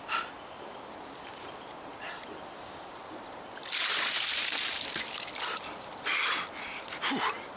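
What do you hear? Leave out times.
Cold water thrown from a basin over a person's body, splashing and pouring onto the snow.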